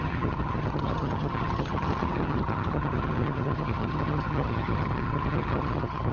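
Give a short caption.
Electric scooter ridden fast on a dirt path: wind buffeting the microphone and tyres rumbling on the dirt, over a steady high whine.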